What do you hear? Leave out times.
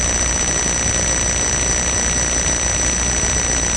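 Dropped-out videotape audio.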